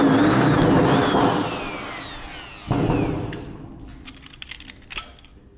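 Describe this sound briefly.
Electric drill running under load, with a wavering whine.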